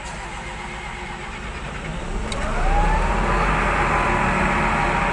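Komatsu GD705-5 motor grader's diesel engine being started: the starter cranks for about two and a half seconds, then the engine catches with a rising whine and a jump in loudness and settles into a steady idle.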